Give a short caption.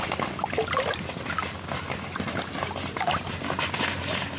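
Small splashes, drips and rustling in shallow swamp water, scattered and irregular.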